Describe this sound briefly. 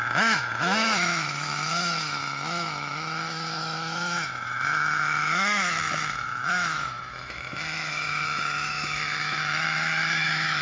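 HPI Savage XL radio-controlled monster truck's small two-stroke engine running and being revved up and down repeatedly.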